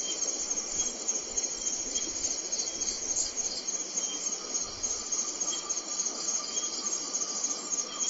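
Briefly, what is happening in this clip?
Night chorus of crickets and other insects trilling steadily in dense, high-pitched pulses.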